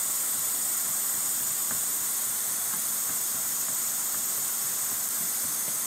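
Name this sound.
room tone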